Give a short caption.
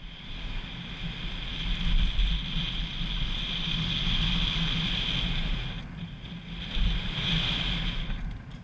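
Wind rushing over the microphone and tyres rumbling over a dirt and gravel trail as a mountain bike descends at speed, swelling and dipping with the terrain.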